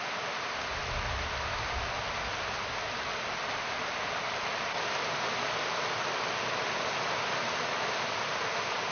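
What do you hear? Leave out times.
Heavy rain falling steadily on a muddy yard and running off a thatched roof: a continuous, even hiss.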